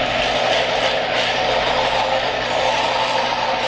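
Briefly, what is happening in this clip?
Vitamix blender motor running steadily at low speed, churning thick soaked macadamia nut paste while a tamper pushes the mixture down into the blades.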